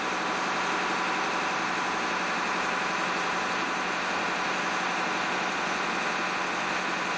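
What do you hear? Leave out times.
Marine engine running steadily: a constant, even drone with a steady hum that does not change.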